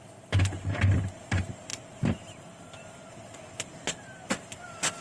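Sharp knocks with dull thuds: four heavier ones in the first two and a half seconds, then a few lighter clicks about half a second apart near the end, with faint thin whistles among them.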